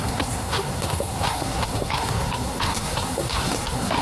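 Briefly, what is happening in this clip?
Horse's hooves clip-clopping on a hard floor as it is led at a walk.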